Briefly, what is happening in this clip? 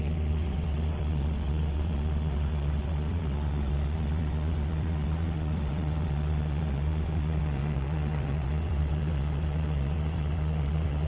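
Cessna 172's piston engine and propeller droning steadily in flight, heard from inside the cabin, with a constant low hum over the rush of airflow.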